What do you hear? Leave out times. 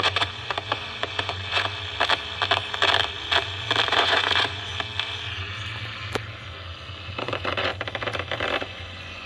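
Tube radio's loudspeaker putting out a steady mains hum with bursts of scratchy crackling static and no station coming through: the audio stages work but the set is not receiving.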